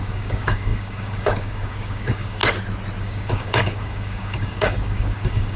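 Sharp single keystroke clicks on a computer keyboard, spaced roughly once a second and not quite evenly, over a low steady hum.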